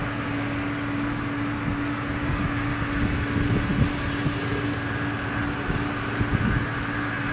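Steady engine hum of road-construction machinery working on the road surface, with uneven low rumble of wind on the microphone that grows louder near the end.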